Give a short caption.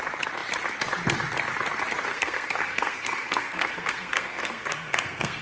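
Audience applauding.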